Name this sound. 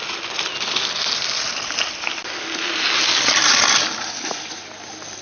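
bicycle tyres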